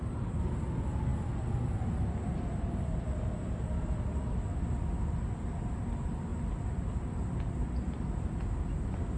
大安森林公園, 大安區 Taipei City - in the Park
in the Park, Traffic noise
Zoom H2n MS+XY